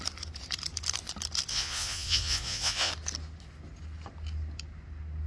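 Thin clear plastic bag crinkling as a small camera battery is pulled out of it, a run of quick crackles that stops about three seconds in.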